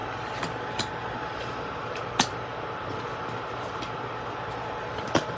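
Tarot cards being picked up and laid down on a cloth-covered table: a handful of light clicks and taps of card edges, the sharpest about two seconds in, over a steady low hiss.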